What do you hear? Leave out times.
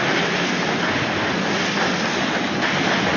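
Sheet-metal roll-forming machine running: a loud, steady mechanical rumble and rattle with a low hum under it.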